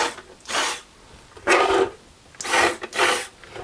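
Small hobby servos driving the 3D-printed plastic eyelids of a robot Spider-Man head open and shut: several short whirring bursts, each under half a second, with short pauses between them.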